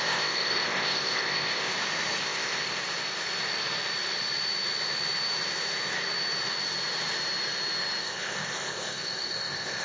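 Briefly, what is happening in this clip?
The twin General Electric CJ610 turbojets of a Messerschmitt Me 262 replica run steadily on the ground. A constant high whistling whine sits over a loud, even hiss of jet noise.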